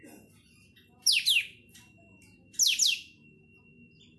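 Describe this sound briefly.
Kapas tembak bulbul calling.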